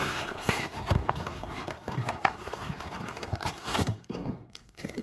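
Hands handling and opening a cardboard trading-card blaster box: irregular rustling with light clicks and taps, dying down near the end.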